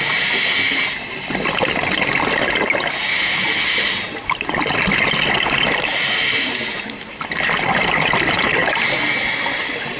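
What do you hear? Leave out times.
Scuba diver breathing underwater through a regulator.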